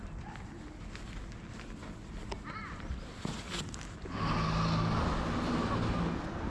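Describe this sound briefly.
Residential street ambience.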